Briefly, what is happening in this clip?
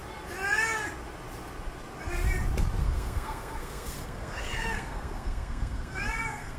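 Male domestic cat's mating call to a female in heat.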